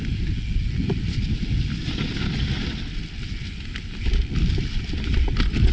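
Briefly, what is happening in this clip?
Mountain bike ride down a dirt singletrack heard from the bike.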